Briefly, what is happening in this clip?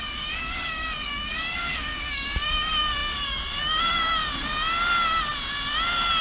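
Magnorail drive motor and its cogs running, a steady whine whose pitch wavers slowly up and down. It is the motor noise the layout's builder calls a noticeable problem.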